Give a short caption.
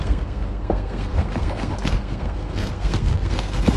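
Thick bessara (fava bean purée) simmering in a pot while a wooden spoon stirs it: irregular small pops and clicks from the bubbling and the spoon against the pot.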